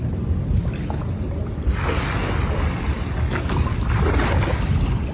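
Wind buffeting the microphone outdoors: a steady low rumble with two louder rushing gusts about one and a half and three and a half seconds in.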